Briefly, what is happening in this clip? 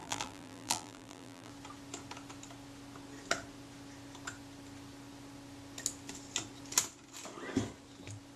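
Scattered light clicks and taps of small metal parts of a Rolleiflex Automat TLR's lens and shutter assembly being handled and fitted, as a screw is worked into place, over a steady low hum.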